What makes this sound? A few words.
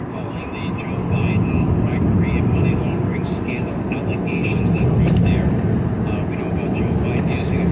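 road noise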